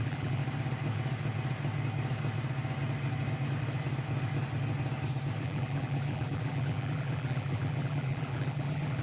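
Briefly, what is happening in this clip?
An old Ski-Doo snowmobile's two-stroke engine idling steadily just after a cold start.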